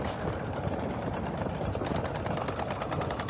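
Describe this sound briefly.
Hydraulic breakers on excavators and a backhoe loader hammering rapidly at a road surface, over diesel engines running.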